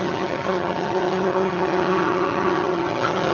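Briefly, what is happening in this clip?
Several electric banana fibre extraction machines running with a steady motor hum.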